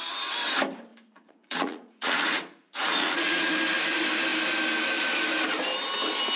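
Power drill driving a new hole saw through the cored fiberglass hull. It spins up briefly, gives two short bursts, then cuts steadily for about four seconds and stops near the end.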